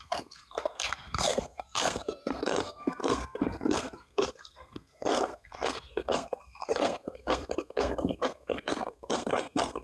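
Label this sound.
chewing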